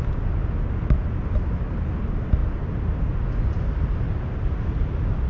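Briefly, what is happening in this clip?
Wind buffeting the microphone outdoors: a steady, low, fluttering rumble.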